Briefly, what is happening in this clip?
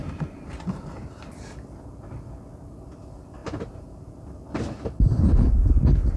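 A few small plastic clicks and some handling as a USB cable is pushed into the port of a Wi-Fi pan-tilt security camera.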